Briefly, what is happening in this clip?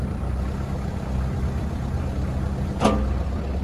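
Kubota M59 tractor loader backhoe's diesel engine running steadily while the backhoe boom is worked.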